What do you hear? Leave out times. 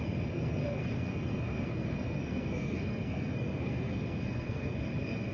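Cabin noise inside a Boeing 787 Dreamliner in flight: a steady low rush of jet engines and airflow.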